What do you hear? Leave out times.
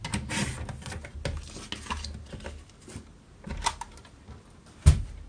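Paper trimmer's sliding blade drawn along its rail through cardstock.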